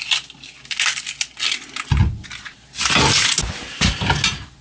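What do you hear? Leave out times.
Kitchen knife slicing and chopping an onion on a wooden cutting board, each stroke ending in a knock of the blade on the board.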